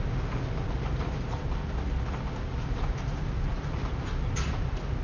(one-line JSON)
{"title": "Blackland, Austin, TX, USA - Libra Full Moon Thunderstorm", "date": "2016-03-24 02:40:00", "description": "Recorded with a pair of DPA 4060s and a Marantz PMD661", "latitude": "30.28", "longitude": "-97.72", "altitude": "188", "timezone": "America/Chicago"}